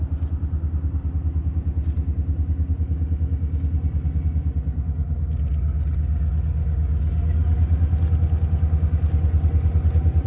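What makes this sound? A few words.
diesel locomotive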